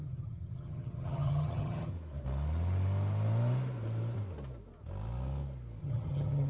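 Off-road trial 4x4's engine revving hard under load as it climbs a steep dirt slope. The revs rise about half a second in, rise and fall several times, dip briefly about four and a half seconds in, then climb again.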